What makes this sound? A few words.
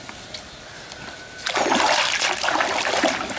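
water splashing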